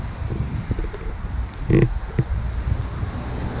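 Wind rumbling on the camera microphone while walking outdoors, with one short sound about halfway through.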